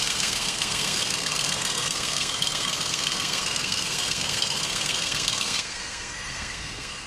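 Ford pickup truck's engine idling steadily, heard up close at the open hood. It cuts in abruptly just after the start and drops a little in level about five and a half seconds in.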